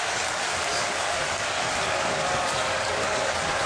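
Arena crowd cheering steadily, the home crowd reacting to a South Carolina basket in a college basketball game.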